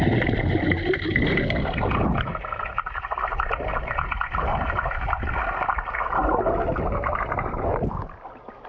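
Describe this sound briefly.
Pool water lapping and splashing against a waterproof action camera held at the surface, with many small clicks.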